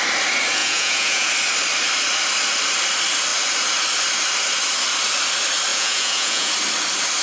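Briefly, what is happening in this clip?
Oxy-fuel cutting torch flame on a CNC cutting machine hissing loudly and steadily while its gas valves are adjusted to bring the flame to a sharp blue cone.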